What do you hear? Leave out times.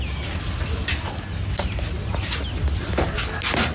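Close-up soft clicking and crackling as a monkey's fingers pick and part a man's hair while grooming his head.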